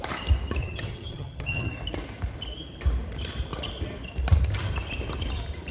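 Badminton doubles rally: sharp racket hits on the shuttlecock, and shoes squeaking and feet thudding on the wooden court floor at an irregular pace.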